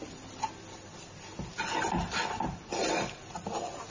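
A spoon scraping and stirring a thick coconut burfi mixture around a nonstick pan: quiet at first, then a run of short scraping strokes. The mixture has thickened and is pulling away from the pan, the sign that it is ready to set.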